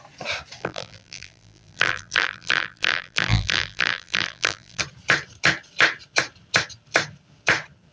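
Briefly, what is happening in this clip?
Kitchen knife chopping green chilies on a cutting board.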